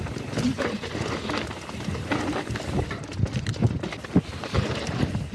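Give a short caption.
Wind buffeting the microphone as a mountain bike is ridden down a dirt trail, with scattered clicks and knocks from the bike rattling over the ground.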